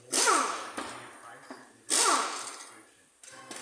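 Tyre changing machine at work on a car wheel: two loud, sudden hissing bursts about two seconds apart, each with a falling whine that fades over about a second, and a weaker one near the end.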